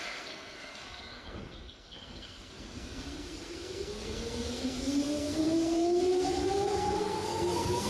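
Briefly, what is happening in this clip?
Seibu 2000 series electric train pulling away.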